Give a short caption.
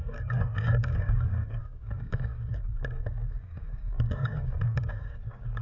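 Muffled low rumble with frequent knocks and scrapes, heard through a GoPro's waterproof housing as it rests against and bumps on a small aluminium-sided open boat.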